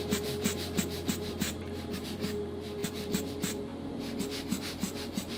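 Short scratching strokes of a marker or tool tip worked over paper, about three a second, over a faint steady low hum.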